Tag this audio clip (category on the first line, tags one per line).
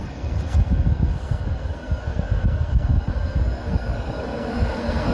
Soundscapes > Urban
city
passing
tram